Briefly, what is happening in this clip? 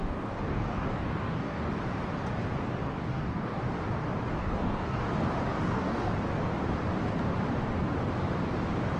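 Ocean surf breaking on a rock platform and washing against a tidal rock pool: a steady, rushing wash of waves, with wind rumbling on the microphone.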